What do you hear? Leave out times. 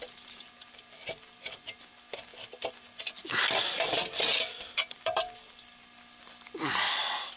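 A valve cover being worked loose by hand from the cylinder head of a 454 V8 with the engine off. Scattered sharp clicks and knocks of metal on metal are heard.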